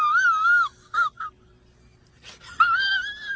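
A man's high-pitched, wavering falsetto wail in two drawn-out stretches about two seconds apart, with two short squeaks between them; the second stretch sits slightly higher.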